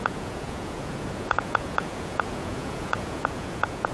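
About a dozen sharp, short clicks at irregular intervals, several in quick succession in the middle, over a faint background hiss.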